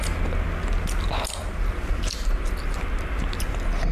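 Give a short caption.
Close-miked chewing of a mouthful of food, likely the beef-filled flatbread she holds, with many short wet mouth clicks scattered throughout. A steady low hum runs underneath.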